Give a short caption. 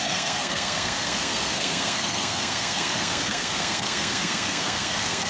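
Waterfall plunging into a rock pool: a steady rush of falling water.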